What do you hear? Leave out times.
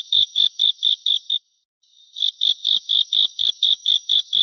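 An insect stridulating, labelled as a grasshopper.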